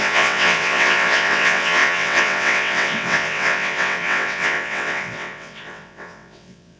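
Audience applauding, many hands clapping at once, dying away over the last two seconds.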